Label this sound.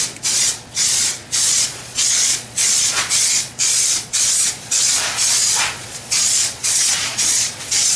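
aerosol spray can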